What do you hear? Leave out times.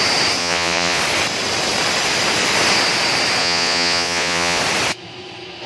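Automatic edge banding machine running: a steady whirring hiss from its motor-driven trimming units.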